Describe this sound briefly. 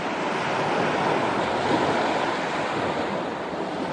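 Small sea waves breaking and washing up a sandy, pebbly shore.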